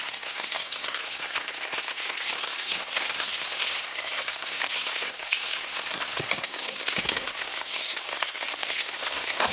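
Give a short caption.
Heavy rain pattering on surfaces, a dense steady hiss full of small drop hits.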